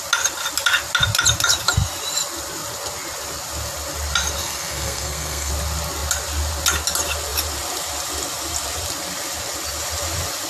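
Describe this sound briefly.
Onions, leeks and coriander frying in oil in a metal pot with ginger-garlic paste.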